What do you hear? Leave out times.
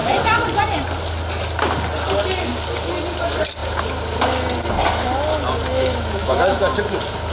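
People's voices talking, over a steady low hum, with a few sharp clicks.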